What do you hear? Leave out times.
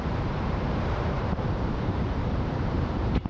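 Wind rushing over the microphone, with road and engine noise from a Jeep Rubicon driving.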